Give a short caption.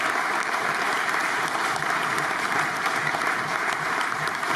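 Audience applauding steadily in a sustained ovation, dense clapping at an even level.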